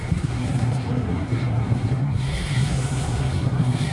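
Car driving slowly, heard from inside the cabin: a steady low engine and road rumble, with a brief rise of hiss a little past the middle.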